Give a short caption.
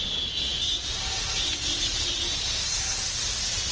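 Road traffic driving through a flooded street in heavy rain: a steady rush of rain and water splashing under the wheels over a low rumble of bus, car and motorbike engines.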